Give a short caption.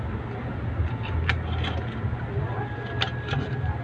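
Scattered light clicks and knocks from a homemade wooden fishing gun being handled, over a steady low hum.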